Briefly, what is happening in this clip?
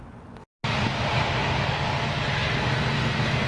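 BNSF diesel-electric locomotives moving a coal train past under power: a loud, steady engine drone with wheel and rail noise.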